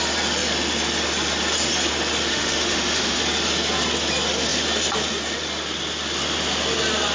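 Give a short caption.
Busy street ambience with people talking in the background over a steady low hum.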